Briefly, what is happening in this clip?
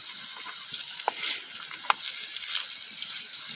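Food frying in a pan, a steady sizzling hiss with many small crackles and pops.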